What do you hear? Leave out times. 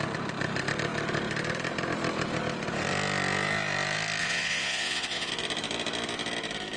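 Small engine of a light three-wheeled utility truck starting up abruptly and running as it pulls away, its pitch rising and falling several times with the throttle.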